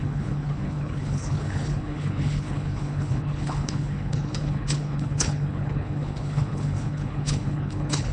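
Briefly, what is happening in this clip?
A steady low hum runs underneath.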